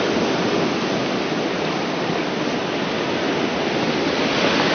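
Ocean surf washing over rocks, a steady, even rush of noise.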